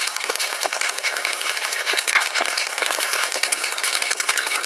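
Footsteps crunching on a trail of dry fallen leaves and gravel, a dense run of irregular crackles with a louder sharp click about two and a half seconds in.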